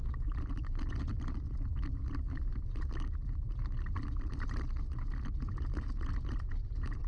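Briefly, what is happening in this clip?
Chevy Colorado ZR2 pickup driving on a rough gravel road, heard from inside the cab: a steady low rumble of engine and tyres with frequent clicks and rattles.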